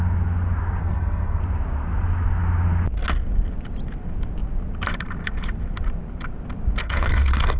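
Small birds at a hanging tube seed feeder: scattered sharp clicks and taps of beaks and feet on the feeder, a brief burst of rustling a little past halfway, and a few faint high chirps. A steady low hum stops about a third of the way in.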